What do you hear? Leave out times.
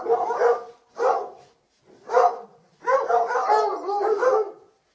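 Dogs barking in bursts of a few barks each, with short pauses between the bursts.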